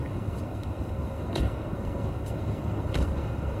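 Two car doors slam shut about a second and a half apart, the second louder, over a low steady rumble.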